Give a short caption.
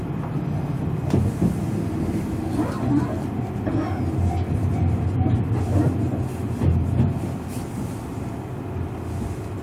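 Interior running noise of a Tobu 500 series Revaty electric train, heard from inside the passenger car: a steady low rumble from the wheels and rails.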